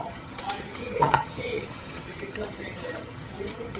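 Football trading cards being handled and laid down on a table: light taps and slides of card stock, with two sharper taps a little over a second in.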